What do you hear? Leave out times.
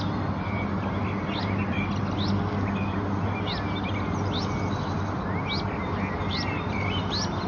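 Birds calling outdoors.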